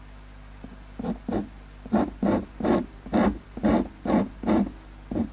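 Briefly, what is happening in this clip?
Ink pen nib scratching across paper in short hatching strokes.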